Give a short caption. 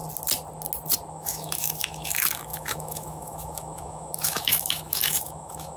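Glitter slime being worked out of a plastic tub and laid into a glass dish: spells of crisp crackling clicks and pops.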